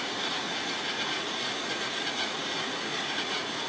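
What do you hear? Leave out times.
Battery-powered toy dune buggy's small electric motor and gears whirring steadily as it drives slowly across a tiled floor.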